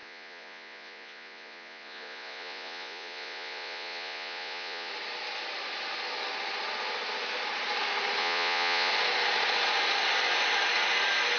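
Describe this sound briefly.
NS DM '90 diesel multiple unit rolling slowly past at close range, its engine and wheel noise swelling as the cars pass.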